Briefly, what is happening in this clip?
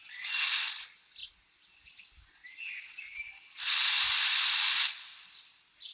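Birds chirping.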